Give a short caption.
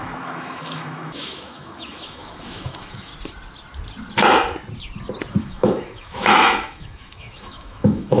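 Kitchen knife cutting potatoes on a wooden cutting board: irregular knocks of the blade on the board, mixed with smaller clicks.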